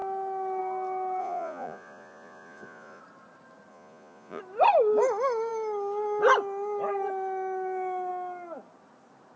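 Golden retriever–duck toller mix howling, set off by a siren. Two long, steady howls: the first fades out about one and a half seconds in. The second starts about four and a half seconds in with a few wavering yelps, holds steady, and ends with a falling drop near the end.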